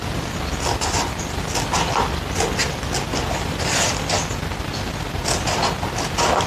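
Scissors cutting through a sheet of paper: a series of faint, short snips with some paper rustle.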